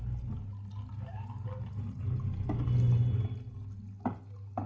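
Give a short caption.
Fill water rushing into the detergent dispenser drawer of a Bosch front-load washing machine, flushing the compartments.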